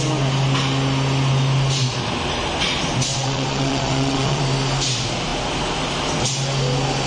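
Rotary sandal-moulding machine running through its cycle: a low steady hum comes on for about two seconds, then stops for about a second, three times in a regular rhythm, with a short hiss each time it starts and stops.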